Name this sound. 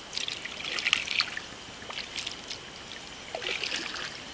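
kayak paddle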